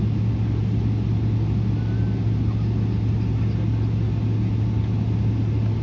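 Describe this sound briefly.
Steady low cabin drone inside a Boeing 777-300 airliner on the ground before takeoff, from its engines and air systems at low power. A faint thin whine holds steady over the hum.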